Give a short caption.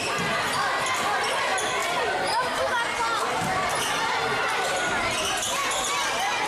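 Basketball bouncing on a hardwood gym floor amid steady crowd chatter and shouting, echoing in a large hall.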